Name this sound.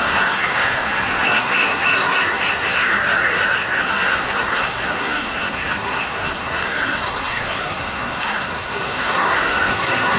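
seabird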